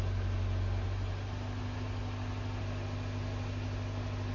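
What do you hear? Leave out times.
Car engine, freshly rebuilt with a new cylinder head, idling steadily just after being started, while still cold.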